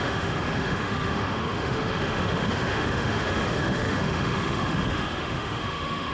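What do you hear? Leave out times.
Cable trolley's wheels rolling along overhead power-line conductors.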